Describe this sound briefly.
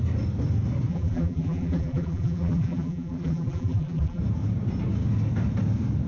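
Tatra T3 tram running along the track, heard from inside the car: a steady low rumble of wheels on rails and running gear, with scattered clicks and knocks from the track.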